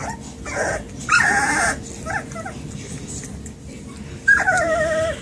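Very young puppies whining and squealing: two longer, wavering cries about a second in and about four and a half seconds in, with short yelps in between.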